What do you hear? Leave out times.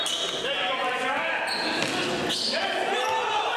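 A basketball bouncing on a gym floor amid indistinct, echoing voices of players and onlookers.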